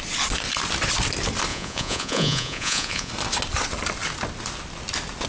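Snack packaging crinkling and rustling in quick, irregular crackles and clicks as a small packet is handled and opened.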